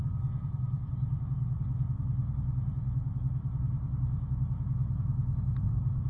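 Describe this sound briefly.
Steady low engine and road rumble inside a truck's cab while driving on the highway.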